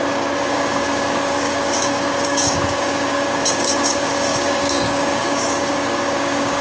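Light clicks and clinks of small things being handled, clustered in the middle, over a steady electric hum.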